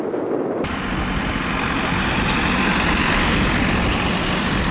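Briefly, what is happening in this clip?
Boeing 747 jet engines roaring at takeoff power.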